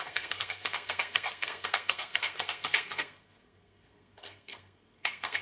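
Tarot cards being shuffled by hand: a quick run of card clicks and flicks for about three and a half seconds, a short pause, then shuffling again near the end.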